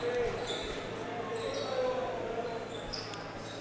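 Basketball gym background: faint voices echoing in a large hall, with a couple of soft thumps about half a second and two seconds in.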